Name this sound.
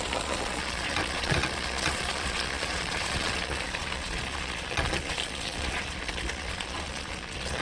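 boiling water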